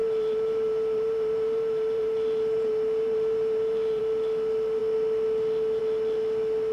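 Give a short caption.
A 440 Hz speed-calibration test tone playing from a cassette in a Fisher PH-480 boombox deck: a steady pure tone.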